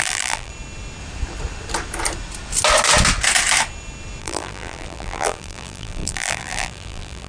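Metal coins clinking as a hand rummages through a box full of euro coins and sets some down on a wooden shelf. It comes as a string of short clinks and jingles, the loudest and longest about two and a half seconds in.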